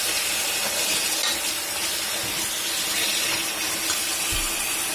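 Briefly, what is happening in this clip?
Kitchen tap running a steady stream of water onto chopped vegetables in a multicooker's metal inner pot, filling it for soup.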